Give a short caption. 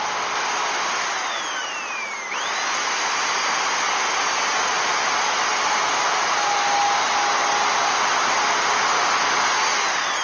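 Chainsaw running at high speed as it carves into a wooden post.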